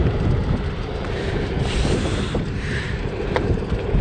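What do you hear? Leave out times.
Wind rushing over an action camera's microphone on a moving bicycle, over steady road and traffic noise.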